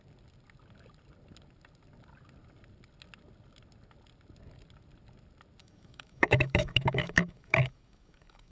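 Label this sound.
scuba bubbles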